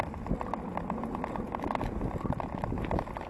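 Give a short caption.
Bicycle ridden along a tarmac path, heard through a camera mounted on its handlebars: a constant rumble of tyres and vibration with frequent short rattling knocks as the bike goes over the surface.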